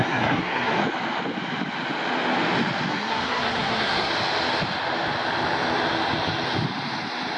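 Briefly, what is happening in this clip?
Airbus A320neo taking off, its two Pratt & Whitney PW1127G geared turbofans at takeoff power: a steady jet roar with a faint high whine, slowly fading as the aircraft rolls away down the runway and climbs out.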